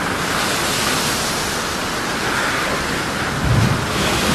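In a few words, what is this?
noise soundscape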